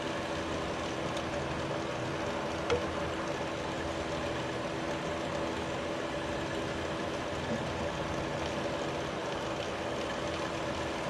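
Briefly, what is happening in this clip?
Steady mechanical hum of a running motor with a constant low tone, and a few faint clicks.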